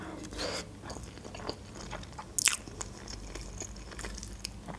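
Close-miked mouth sounds of a person chewing a mouthful of shrimp pasta, soft and wet, with a single sharp click about halfway through.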